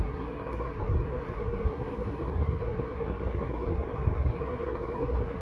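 A steady low drone with a faint held tone running through it, and irregular low rumbles close to the microphone.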